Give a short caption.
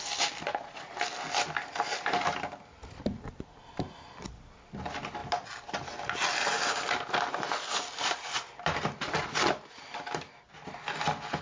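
A Tech Deck fingerboard blister pack being torn open by hand: the paper card backing rips and scrapes away from the plastic blister, which crinkles. Irregular rustling comes in bursts with scattered sharp clicks, and the longest, densest stretch of ripping falls a little after the two-thirds mark.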